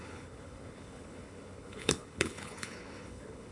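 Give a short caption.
Polaroid-style photo cards handled and flipped through by hand.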